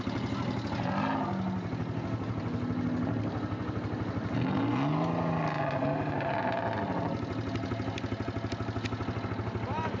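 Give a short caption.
Off-road 4x4's engine revved hard again and again, its pitch swelling up and falling back several times as the vehicle works across a muddy slope.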